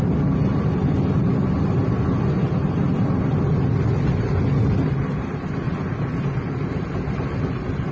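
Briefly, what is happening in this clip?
Car driving on a paved road, heard from inside the cabin: steady engine and tyre noise.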